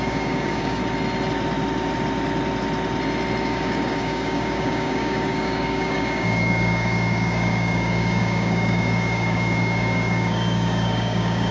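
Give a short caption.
Kubota U25 mini excavator's diesel engine running steadily under hydraulic load while its torque drive head turns a helical pier into the ground.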